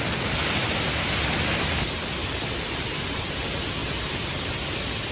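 Steady rush of stream water pouring over a small cascade. About two seconds in, it cuts abruptly to a quieter, steady background rush.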